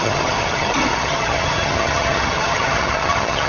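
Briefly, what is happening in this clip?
A metal spatula clinking against a plate and an aluminium pot as butter is pushed onto cooked rice.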